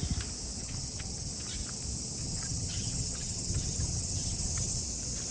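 Steady high-pitched drone of insects, with faint irregular ticks of a crow's beak pecking at food on a metal TV antenna. A few low thumps stand out, the loudest near the start and about three and a half seconds in.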